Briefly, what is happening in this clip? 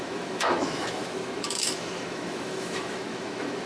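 Metal clicks and clinks as needle-nose pliers work a parking brake cable into its bracket on the truck's frame rail.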